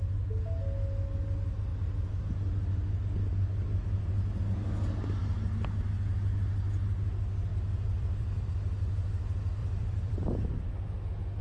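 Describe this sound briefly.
Ford E-350 cutaway's 7.3 L V8 idling, a steady low rumble heard from inside the cab.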